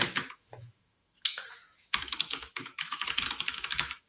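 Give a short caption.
Typing on a computer keyboard.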